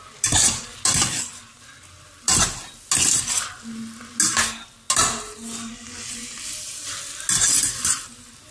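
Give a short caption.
Cooked linguine being tossed in hot oil in a stainless steel pot: a utensil scrapes and knocks against the pot in about eight irregular strokes.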